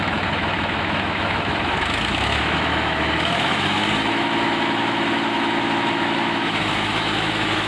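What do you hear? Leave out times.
New Holland 3037 NX tractor's diesel engine running while it pulls a loaded trolley through mud.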